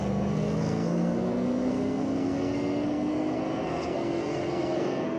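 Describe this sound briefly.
Sports car engines accelerating past on a race track, their pitch rising again and again through the gears with quick drops at the shifts.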